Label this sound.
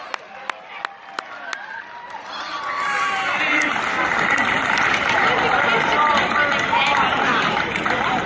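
clapping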